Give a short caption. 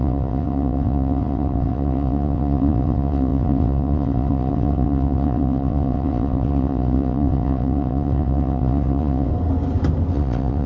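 Car ferry's engines and machinery running, a steady low drone with a constant hum tone, heard from on board as the ship gets under way from the berth.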